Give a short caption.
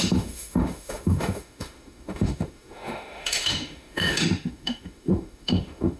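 Many short metal clinks and knocks at irregular spacing as a 5/8 wrench is worked on the pressure relief valve fittings of a Sundstrand Series 15 hydraulic motor, tightening them down.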